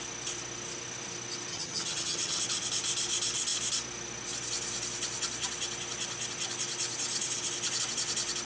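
Alcohol marker nib scratching back and forth over cardstock in quick short strokes as a stamped image is coloured in; busiest from about one and a half to three and a half seconds in, with lighter strokes after that.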